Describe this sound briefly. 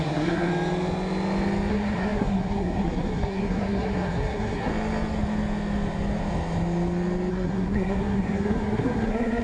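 Suzuki Bandit 600's inline-four engine under way on the road. Its pitch climbs as the bike accelerates and sinks as it slows, with a few sudden dips in pitch, over rough low wind and road noise.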